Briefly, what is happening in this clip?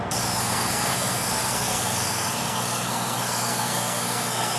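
Airbrush spraying thinned flat white paint: a steady hiss of air, with the spray booth's exhaust fan humming underneath.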